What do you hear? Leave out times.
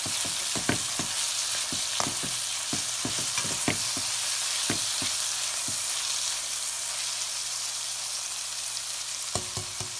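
Onions, bell peppers and mixed vegetables sizzling in hot oil in a pan, with a steady hiss. A spatula scrapes and knocks against the pan in spells of stirring.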